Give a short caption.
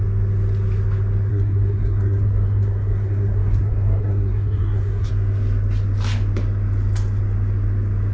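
A steady low hum, with a few faint clicks and soft dabs from a basting brush being dipped into a ceramic bowl and worked over the soy-and-oil glaze on a whole suckling pig.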